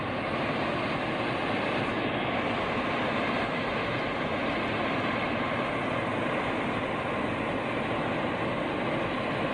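Steady road noise of a moving car, heard from inside the cabin.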